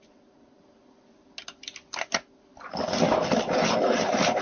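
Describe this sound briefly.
A few light clicks of coloured pencils knocking together.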